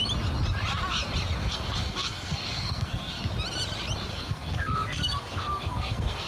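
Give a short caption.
Many short bird calls and chirps over a low rumble with uneven thumps.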